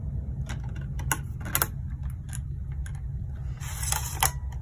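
Plastic clicks and snaps from an ORIGBELIE slim external USB DVD burner as a blank disc is loaded into its tray and the tray is pushed shut by hand: a few single clicks, then a quick cluster of clicks about four seconds in, the loudest near the end, over a steady low hum.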